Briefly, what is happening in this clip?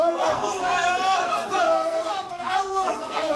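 Many men talking over one another in Arabic, a loud jumble of overlapping voices in a crowded room.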